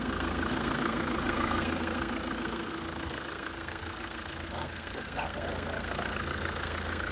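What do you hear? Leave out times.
The diesel engine of a 2005 Ford Transit van idling steadily.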